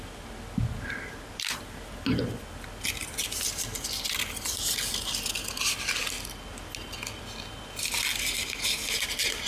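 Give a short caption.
Folded origami paper being handled and glued with a glue stick.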